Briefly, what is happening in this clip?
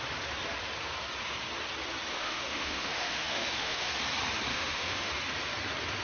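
American Flyer Santa Fe A-B-A diesel toy train with two worm-drive motors running around the layout.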